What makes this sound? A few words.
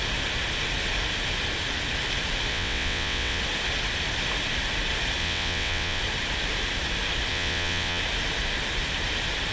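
stream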